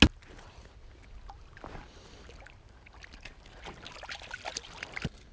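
Gear being handled in a plastic fishing kayak: one sharp, loud knock just after the start, then scattered lighter clicks and taps.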